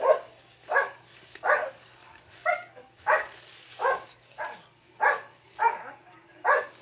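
A dog barking steadily, about ten short barks, one every three-quarters of a second or so.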